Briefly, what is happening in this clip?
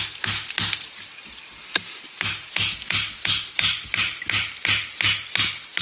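A wooden stick batoning an HX Outdoors AK-47 fixed-blade knife through a bone-dry, very hard dead larch branch about 40 mm thick.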